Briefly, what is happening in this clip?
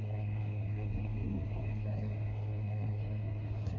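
A steady low engine hum throughout.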